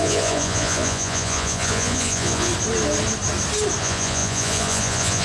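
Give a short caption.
A cricket chirping steadily in a fast, even trill.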